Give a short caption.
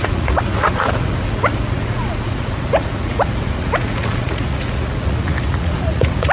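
Quail and chukar partridges peeping: a scattered string of short, rising chirps.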